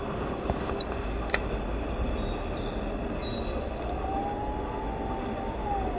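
Steady outdoor background rumble. In the middle a faint pitched whine rises and then falls, and about a second in there are two sharp clicks.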